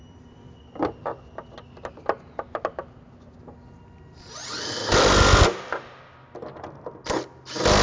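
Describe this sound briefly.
Scattered metal clanks and knocks as the fan shroud and parts are handled.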